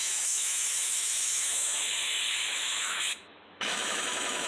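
Pneumatic impact wrench running on the nut of a pit bike's inner rotor: a steady airy hiss for about four seconds, a brief stop, then a second run with rapid hammering. The air supply is running low.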